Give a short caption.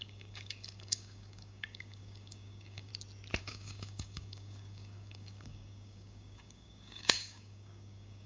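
Raw octopus being handled on a wooden cutting board: irregular wet, sticky squishing as hands pull and squeeze the slippery flesh. Two sharp clicks.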